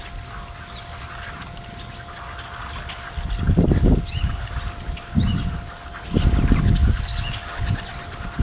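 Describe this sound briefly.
A large flock of small birds chirping and calling throughout.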